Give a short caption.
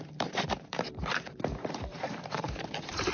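A cardboard shipping box being opened by hand: irregular taps, knocks and scrapes of cardboard being handled and its flaps pulled.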